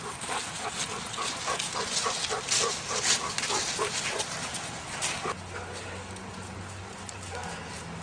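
Dogs sniffing and moving about on grass: a run of short, sharp snuffs and rustles, thinning out about two-thirds of the way through. A faint steady low hum sets in at that point.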